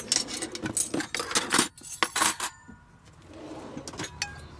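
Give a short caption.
Kitchen utensils and cookware clinking and rattling as they are put away into a drawer, with scattered knocks and clatters throughout.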